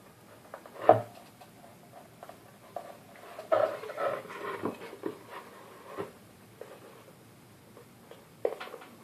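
A woofer being handled and seated into a wooden subwoofer box, its wires worked through: a sharp knock about a second in, a run of knocks and scraping in the middle, and another knock near the end.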